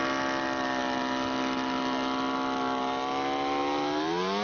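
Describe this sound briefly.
Snowmobile engine running at high, steady revs.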